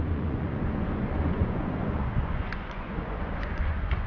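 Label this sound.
bicycle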